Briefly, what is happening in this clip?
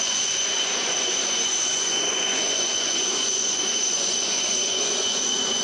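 Canadair CT-133 Silver Star (T-33) jet trainer taxiing.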